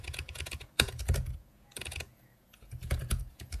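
Typing on a computer keyboard: quick runs of keystrokes, broken by two short pauses in the middle.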